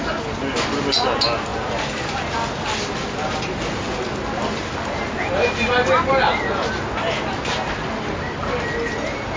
L'Aquila, Piazza d'Armi - 2017-05-22 02-Mercato pzza d'Armi
Area adibita a mercato giornaliero dopo il terremoto del 2009. In precedenza era un’area militare adibita ad esercitazioni per automezzi militari.